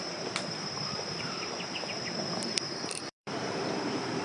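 Insects droning steadily at a high pitch over outdoor background noise, cut off by a brief dropout about three and a half seconds in before resuming.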